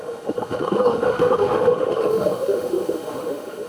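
Water churning and bubbling as the Aquanaut underwater robot's thrusters push it through the pool, with a faint steady tone under the splashing. It builds in the first second and eases off near the end.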